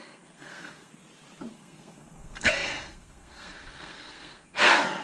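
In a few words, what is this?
breathing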